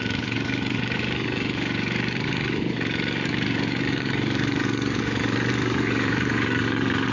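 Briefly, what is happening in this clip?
Small farm tractor engines running under load.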